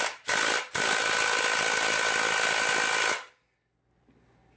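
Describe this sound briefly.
Harbor Freight Earthquake 3/8-inch 20-volt cordless impact wrench impacting a nut down onto a bolt held in a vise, tightening it as far as it will go. It runs in three bursts with two brief pauses.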